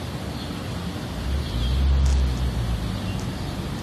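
A car's low engine rumble swells about one and a half seconds in and fades again, as a vehicle passes.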